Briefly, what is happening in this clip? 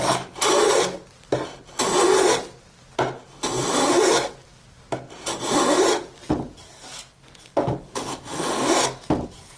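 Block plane shaving the chipped corner of a painted wooden drawer front: a long run of short rasping strokes with brief pauses between them, flattening out the break so a patch can be glued on.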